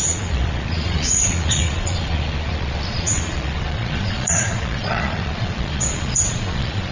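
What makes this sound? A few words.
bird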